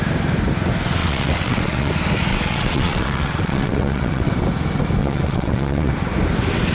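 A motor vehicle's engine running steadily with a low, constant drone, mixed with wind rushing over the microphone, heard from on board the moving vehicle.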